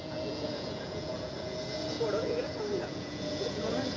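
Passenger jet airliner flying low overhead: a steady engine noise with a constant whine running through it.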